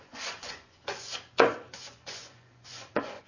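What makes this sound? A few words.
wood rubbing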